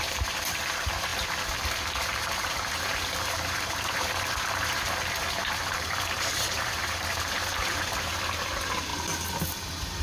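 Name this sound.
boiling water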